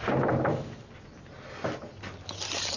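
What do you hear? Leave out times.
Lumber and a plywood sheet being handled and set down on metal sawhorses: several separate wooden knocks and clunks.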